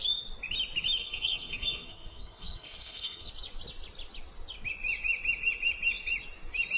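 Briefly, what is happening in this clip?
Garden birds singing and chirping: varied high chirps and short phrases from more than one bird.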